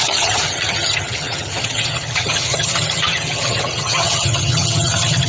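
Bamboo grass being cut by hand: one loud sharp crack of a stroke through the stems right at the start, followed by lighter scattered snaps and rustles of stalks. A faint low steady hum runs underneath.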